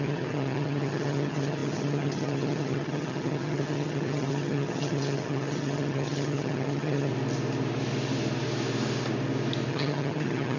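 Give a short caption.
A steady low hum that holds level throughout, with faint scattered small clicks over it.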